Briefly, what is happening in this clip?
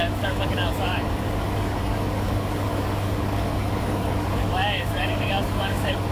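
Loud, steady drone of a skydiving jump plane's engines heard inside the cabin during the climb.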